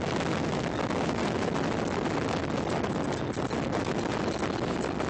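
Wind rushing over a phone's microphone in a moving car, mixed with steady road and engine noise. Loud and even throughout, with no distinct events.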